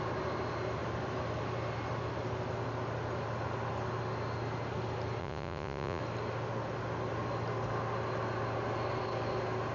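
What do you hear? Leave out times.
Steady low drone of a passing lake freighter's engines, with a faint high whine above the hum.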